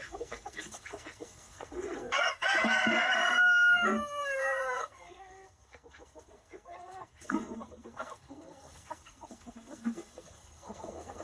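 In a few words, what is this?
chicken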